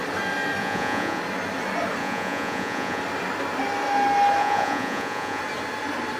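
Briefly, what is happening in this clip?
LulzBot FDM 3D printer printing PLA parts: its stepper motors whine in shifting tones as the print head moves, over the steady hum of its cooling fans.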